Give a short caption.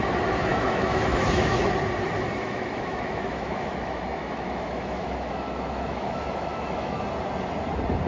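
EF510 electric locomotive hauling a long freight train of container wagons through the station.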